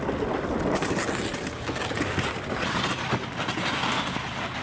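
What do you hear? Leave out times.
Plastic ice-fishing sled dragged over snow-crusted lake ice, a steady scraping hiss.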